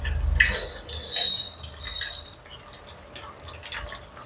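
Kitchen tongs clinking and scraping in a frying pan while fried meat is lifted out. There is a sharp clink about half a second in and high, squeaky scrapes just after, then lighter knocks.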